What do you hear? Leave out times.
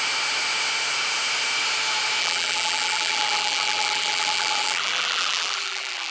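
Angle grinder with a flap disc grinding the edge of a steel lawn mower blade, a loud steady whine with several high tones.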